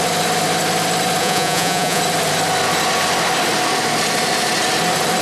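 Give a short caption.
Antique two-stroke engine running on a substitute carburetor.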